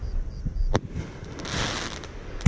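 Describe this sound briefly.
Jaw Breaker 9-shot consumer firework cake firing its shells one at a time.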